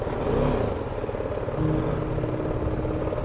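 BMW G310 GS single-cylinder motorcycle engine running as the bike rides along, with a brief rise and fall in engine pitch about half a second in.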